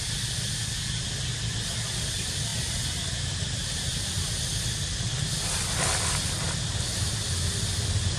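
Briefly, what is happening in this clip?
Steady high hiss of outdoor background noise over a low rumble.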